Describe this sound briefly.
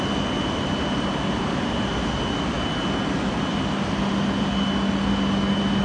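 E7 series Shinkansen standing at the platform with its equipment humming steadily.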